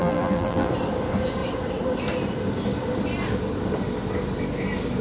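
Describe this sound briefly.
MRT electric train running, heard from inside the carriage.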